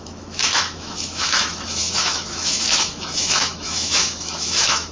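Pepper mill being twisted over a pot: a run of short, crunchy grinding bursts, about two a second.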